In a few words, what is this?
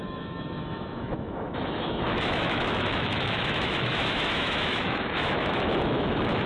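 wind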